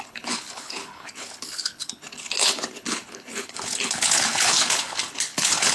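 Plastic crisp bag crinkling and rustling as a hand grips it and rummages inside for more crisps. The crinkling is light at first and grows dense and loud from about three and a half seconds in.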